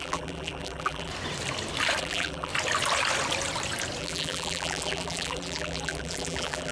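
Water splashing in short bursts, about two seconds in, again about a second later, and loudest near the end: a hooked fish thrashing at the surface while it is played in.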